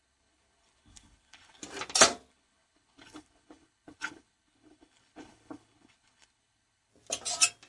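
Cylindrical lithium-ion cells being handled and set down on a workbench: a series of clicks and clatters, loudest about two seconds in, with another cluster near the end.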